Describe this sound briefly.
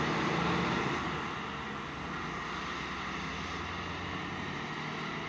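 Fire engine's diesel engine and tyres as the truck passes close by and drives off down a lane.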